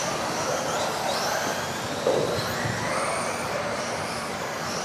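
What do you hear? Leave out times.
Several electric radio-controlled off-road buggies of the modified class racing. Their motors make overlapping high whines that rise and fall as the cars accelerate and slow, over a steady hiss.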